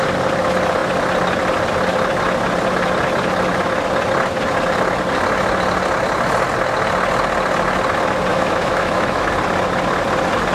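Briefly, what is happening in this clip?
Scania V8 truck engine running steadily as the tractor unit pulls a 20 m concrete bridge beam on a semi-low trailer, with one sharp click late on and a few low shifts in engine pitch just after it.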